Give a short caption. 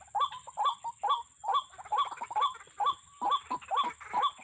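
White-breasted waterhen calling.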